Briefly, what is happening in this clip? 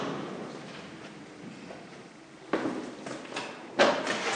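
Scuffs and two sharp knocks in a bare concrete room.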